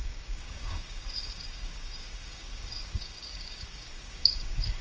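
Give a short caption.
Outdoor riverbank ambience.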